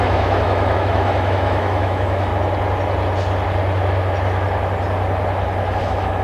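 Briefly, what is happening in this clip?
LNER A4 Pacific steam locomotive, a three-cylinder streamliner, working a train of coaches past: a steady loud rush of exhaust and wheels on the rails.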